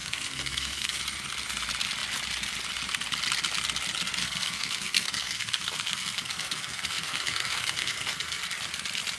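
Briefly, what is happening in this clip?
Small garden-railway train running along its track: a steady mechanical whirr with fine, rapid clicking from the wheels on the rails.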